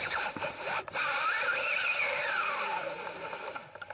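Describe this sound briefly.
Fishing reel being cranked right beside the rod-mounted camera, its gears whirring with a pitch that rises and falls as the winding speed changes.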